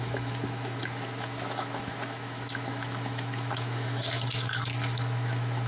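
Close mouth sounds of someone chewing a chocolate-coated profiterole: faint wet clicks and smacks, thickest about three and a half to four and a half seconds in, over a steady low hum.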